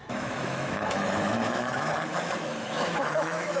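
A vehicle engine running steadily under a wash of noise.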